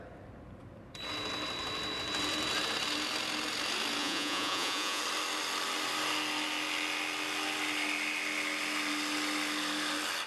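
Cordless DeWalt jigsaw starting about a second in and running steadily as it cuts through a small piece of wood.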